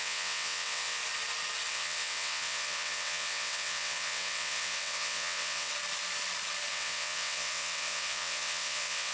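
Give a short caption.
Film projector running: a steady mechanical whirr with a fast, even clatter from the film-advance mechanism.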